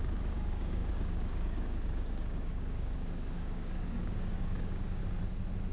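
Car subwoofer system (four 12-inch, two 15-inch and one 18-inch subs) playing loud, deep bass tones, heard from outside the car. The pitch steps to a somewhat higher tone about five and a half seconds in.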